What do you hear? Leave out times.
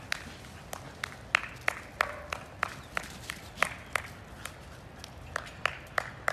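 Footsteps and running dog paws crunching on wood-chip mulch.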